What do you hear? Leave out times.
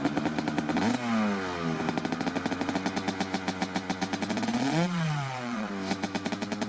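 1995 Honda CR250R's single-cylinder two-stroke engine, fitted with a Pro Circuit R-304 shorty silencer, idling steadily.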